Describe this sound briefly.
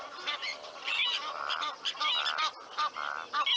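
Egyptian geese honking over and over.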